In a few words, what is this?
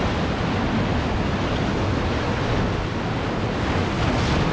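river rapid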